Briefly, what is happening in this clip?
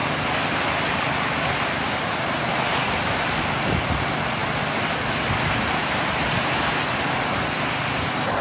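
Reservoir water pouring through an open sluice gate into a canal and churning into white water.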